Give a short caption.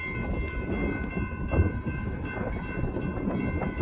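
Train air horn sounding a chord of several notes.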